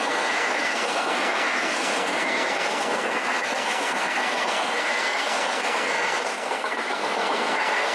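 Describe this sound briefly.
A BNSF freight train's cars roll steadily past close by, their wheels clattering over the rail joints with a thin, high-pitched wheel squeal running through the noise.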